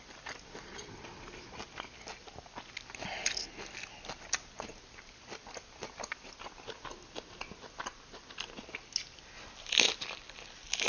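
Close-miked chewing of fresh rice-paper shrimp spring rolls: wet, crunchy chewing of the raw vegetable filling with many small clicks, and louder crunches about three seconds in and again near the end as he bites into another roll.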